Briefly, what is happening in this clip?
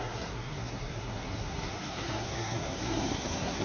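Boeing 737 airliner's twin jet engines on final approach: a continuous rumble that grows louder as the plane comes in low and close.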